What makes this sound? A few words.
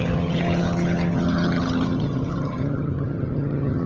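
motorcycle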